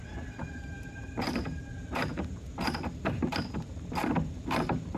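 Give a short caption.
Socket ratchet clicking in short back-and-forth strokes as a 14 mm nut on the sprayer's wheel axle is snugged down.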